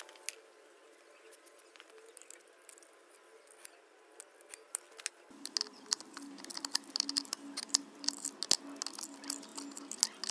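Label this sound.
pliers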